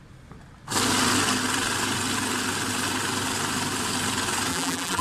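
Secure LD-26M bill counter running a stack of banknotes through its feed rollers: a steady, rapid mechanical rush that starts suddenly about a second in and cuts off at the end as the count of 100 notes finishes.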